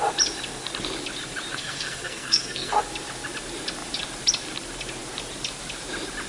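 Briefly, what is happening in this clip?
Small birds chirping now and then, short high chirps scattered over a steady low background of outdoor ambience.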